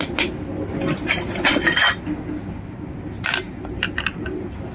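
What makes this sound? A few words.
toy utensils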